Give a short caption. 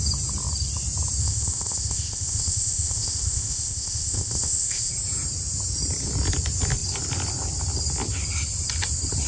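Steady high-pitched insect chorus in woodland, over a low rumble.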